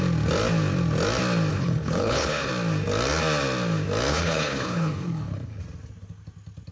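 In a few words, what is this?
motorcycle engine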